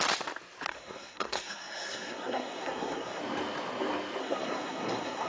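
Samsung WF8804RPA drum washing machine in its main wash: the drum starts turning about one and a half seconds in and runs with a steady motor whine over a rushing wash sound. A few sharp knocks come before it starts.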